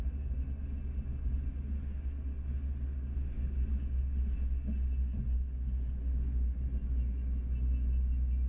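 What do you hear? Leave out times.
Car engine and road noise heard from inside the cabin while driving at a steady pace: a constant deep rumble with no revving.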